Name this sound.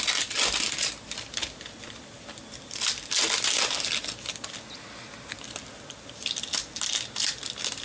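card pack wrapper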